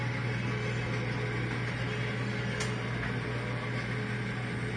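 Steady hum and whir of a motor-driven John Deere 531 display engine turning over slowly, with a single click about three seconds in.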